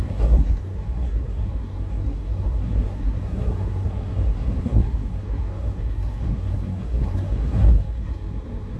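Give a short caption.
Road noise inside a car cruising along a highway: a steady low rumble of tyres and engine.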